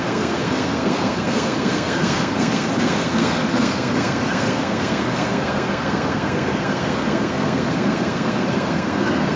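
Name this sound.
freight train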